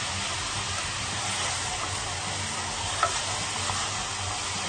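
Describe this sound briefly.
Beef shank pieces frying in hot oil in a pressure cooker pot, a steady sizzle.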